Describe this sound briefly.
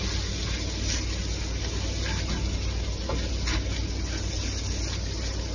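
Butter, onions, carrots and flour sizzling gently in an enamelled pot as a wooden spatula stirs and scrapes through them, with a few light taps. The flour is being cooked into a roux. A steady low hum runs underneath.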